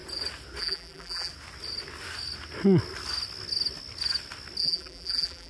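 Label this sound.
cricket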